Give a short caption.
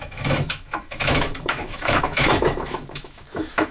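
Draw knife roughing a wooden chair spindle blank held in a shave horse.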